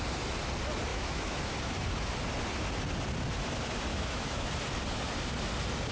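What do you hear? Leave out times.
Seljalandsfoss waterfall pouring down close by, a loud steady rush of falling water.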